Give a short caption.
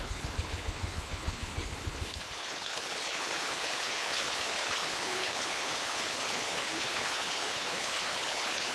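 Steady rain falling on the tree canopy and leaves, an even hiss.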